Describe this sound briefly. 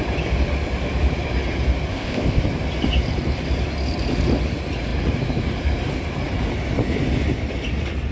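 Freight train of tank wagons passing close.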